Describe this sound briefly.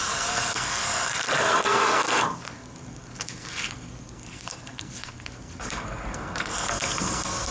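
Asahi ASV-320D nozzle vacuum sealer running its automatic vacuum-and-seal cycle, mixed with clicks and the crinkle of plastic vacuum bags being handled. There are two busy stretches.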